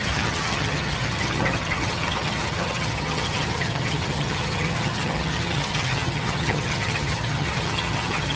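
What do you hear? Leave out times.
Paneer cubes sizzling steadily as they shallow-fry in hot oil in a nonstick frying pan.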